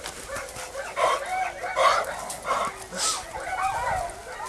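Young pointer dogs on leashes whining and yelping in a run of short, high, rising-and-falling cries, eager to be let go.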